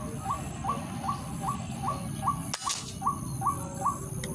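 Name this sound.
bird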